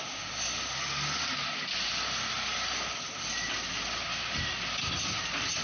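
TCM wheel loader's diesel engine running as it tips a bucket of dirt and debris into a steel dump-truck bed, with a few heavy thuds about four and a half seconds in as the load drops.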